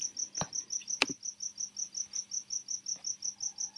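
A cricket chirping steadily, rapid evenly spaced high pulses. Two sharp clicks sound in the first second and a half.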